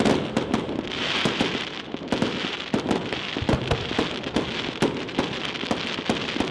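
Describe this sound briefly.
Aerial fireworks going off in quick succession.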